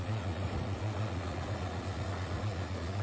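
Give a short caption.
Peterson 5900E horizontal wood grinder running, its heavy diesel engine droning steadily with a deep hum.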